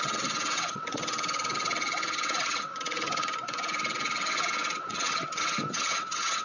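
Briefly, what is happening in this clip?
Wood lathe running with a steady high whine while a hand-held gouge cuts a spinning wooden blank, with irregular scraping ticks and knocks as the tool bites.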